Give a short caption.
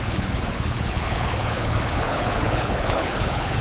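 Motorcade vehicles passing on a city road: steady engine and tyre noise.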